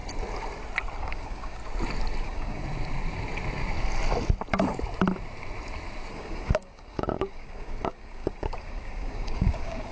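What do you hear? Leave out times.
Underwater ambience picked up by a camera in its housing.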